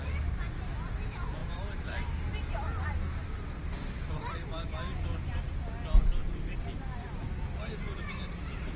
Shuangcheng St., Taipei City - Night in the park
Night in the park, Traffic Sound, Kids game noise, Voice chat among high school students
Please turn up the volume a little.
Binaural recordings, Zoom 4n+ Soundman OKM II